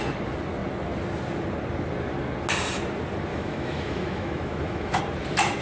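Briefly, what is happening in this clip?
Capacitor-discharge welding machine firing repeatedly under a stress test: five sharp snaps at uneven gaps, three of them louder, over a steady electrical hum.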